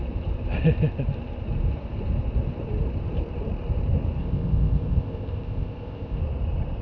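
Wind rumbling on a bicycle-mounted action camera's microphone while riding along a paved street, a steady low buffeting noise. A short brief sound breaks in about half a second in.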